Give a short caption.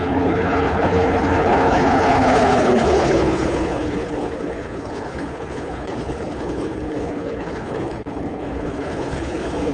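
NASCAR Cup Series stock cars' V8 engines passing.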